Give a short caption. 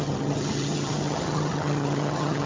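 Motorboat engine running steadily at speed, with water rushing past the hull and wind buffeting the microphone.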